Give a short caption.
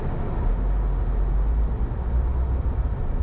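Steady low rumble of a car driving: road and engine noise, with no distinct events.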